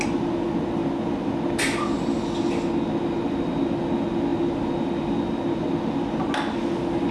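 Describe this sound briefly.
Steady mechanical hum of a lab high-speed dissolver running during the pigment grind.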